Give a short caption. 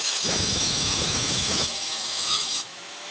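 Electric angle grinder with a diamond wheel cutting through the steel welds of a hand truck's axle bracket.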